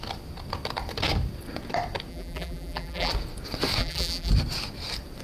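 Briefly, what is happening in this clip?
Scissors cutting through cardstock in a string of short, crisp snips, with the sheet rustling as it is handled.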